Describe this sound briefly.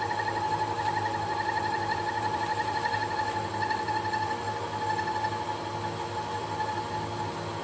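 Holbrook C8 metal lathe running while its tool takes a spring cut along a short bar of hard metal turned without a tailstock centre.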